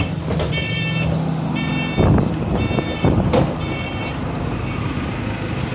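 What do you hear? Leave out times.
Arriva London single-decker bus ENX25: five evenly spaced door-warning beeps with two heavy knocks as the doors shut.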